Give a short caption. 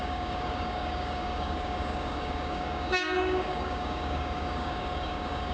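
Irish Rail 29000 class diesel multiple unit's underfloor engines running steadily at the platform.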